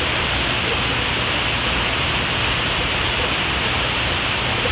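Steady, even hiss of outdoor background noise with no distinct sounds standing out.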